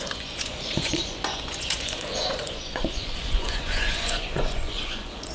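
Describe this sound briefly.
Raw chicken thighs being handled and trimmed on a wooden cutting board.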